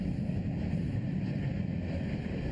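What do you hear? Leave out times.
Railway carriages rolling past close by.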